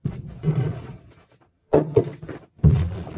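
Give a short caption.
Split firewood knocking and clunking as pieces are handled and stacked beside a wood stove.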